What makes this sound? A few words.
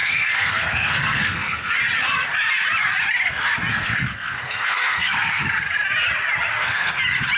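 birds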